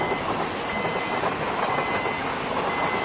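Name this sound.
freight train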